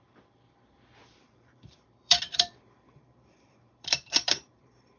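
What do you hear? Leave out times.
Metal clinks of an espresso portafilter and dosing funnel being handled in a wooden stand.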